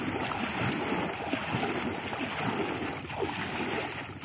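Continuous, irregular splashing of river water as a person wading in it sweeps his arms through the surface.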